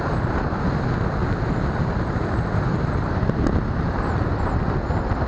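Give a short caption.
Steady rush of wind over the microphone of a camera mounted on a Bixler 2 foam RC plane in flight, mixed with the plane's electric motor and propeller running at constant throttle. A faint high whine wavers above it.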